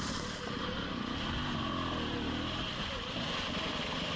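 Two-stroke dirt bike engine, the 2020 TM EN300 TPI, riding through mud, its revs rising and falling with the throttle.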